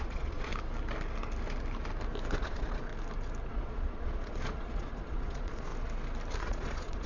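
Clear plastic zip-lock bag crinkling and rustling in the hands as a decal sheet and paint mask are shifted inside it, with scattered short crackles.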